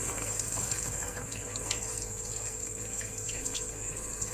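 Water running steadily from a tap, with a few faint small clicks.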